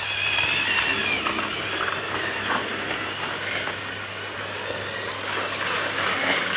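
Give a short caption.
Motorized toy trains running on plastic track.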